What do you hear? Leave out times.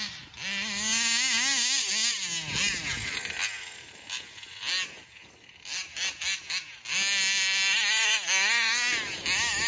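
Two-stroke engine of a gas-powered large-scale RC car running well, revving up and easing off again and again as the car is driven around, its pitch rising and falling. It comes through loudest in several close passes and fades between them when the car runs farther off.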